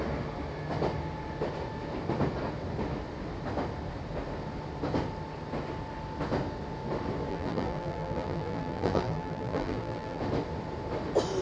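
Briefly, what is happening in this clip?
Meitetsu Bisai Line electric train under way.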